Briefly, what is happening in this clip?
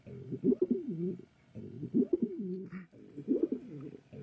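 Domestic pigeons cooing.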